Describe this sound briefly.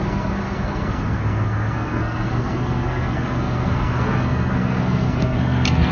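Car engine and road noise heard from inside the cabin while driving.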